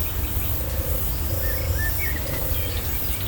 Lago di Martignano, Anguillara Sabazia RM, Italy - On a dusty road
Between Bracciano and Martignano lakes, in the old dried crater called "Stracciacappe".
Wind, distant planes and some occasional cyclist that passes on the track chatting. Lot of animals, mainly crows.
Using Clippy EM 272 into Tascam DR100 MKII hanged on tree branches (sort of AB stereo recording spaced approx. 1m)
No filter applied, just some begin/end trim
Lazio, Italia